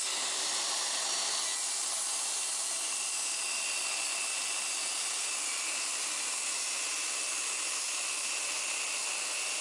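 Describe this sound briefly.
Mitre saw running and making an angled cut across a Tasmanian Oak board, heard as a steady hiss; the tone shifts abruptly a few times.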